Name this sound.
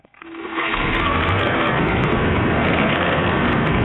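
model aircraft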